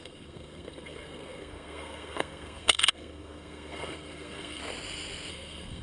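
Skis and boots shuffling and scraping on packed snow while a skier ducks under a rope, with a brief loud clatter of knocks about two and a half seconds in.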